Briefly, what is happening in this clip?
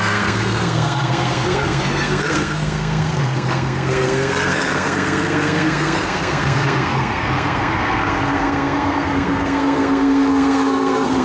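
Racing car engines running hard, their pitch rising and falling over and over as they rev up and back off.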